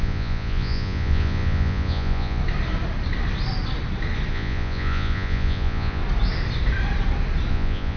YiJiang Park, Taipei City - Sitting in the park
Sitting in the park, Traffic Sound
Please turn up the volume
Binaural recordings, Zoom H4n+ Soundman OKM II
Zhongshan District, Taipei City, Taiwan, 17 February, ~16:00